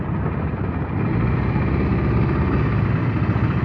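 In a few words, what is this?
boat engine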